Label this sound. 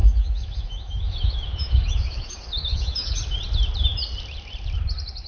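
flowing water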